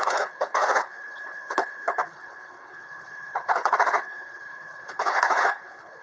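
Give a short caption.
MIG welder welding a thin steel patch panel on a car's inner wing.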